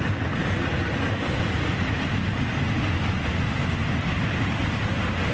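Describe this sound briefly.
Double-stack container well cars of a Florida East Coast Railway freight train rolling past: a steady, loud noise of steel wheels running on the rails, heaviest in the low end, with no horn sounding.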